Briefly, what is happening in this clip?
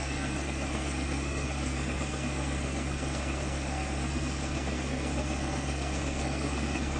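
Kartar combine harvester's diesel engine and threshing machinery running steadily while the unloading auger discharges rice grain.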